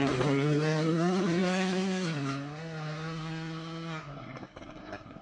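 Škoda Fabia rally car's turbocharged four-cylinder engine accelerating away, its pitch rising, dropping at a gear change about two seconds in, then holding steady as it fades into the distance.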